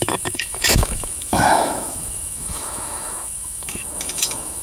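Lighting a camp stove and handling the coffee pot: a few sharp clicks and a knock about a second in, then a short rush of noise, and another click near the end.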